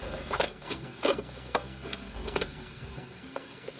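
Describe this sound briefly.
Dishes being washed by hand in a sink: a steady hiss of running tap water, with repeated sharp clinks and clatters of dishes knocking together.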